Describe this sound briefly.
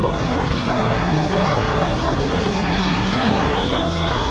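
Bajaj Pulsar NS200's single-cylinder engine running under way, with wind buffeting the microphone.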